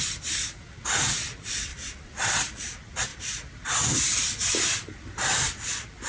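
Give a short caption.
Sharpie fine-point marker drawing on paper: a long series of faint scratchy strokes, some short and some longer, with brief pauses between them.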